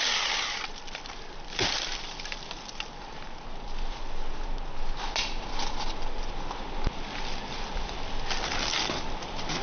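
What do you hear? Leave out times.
Miniature chainsaw cutting through thick English ivy roots.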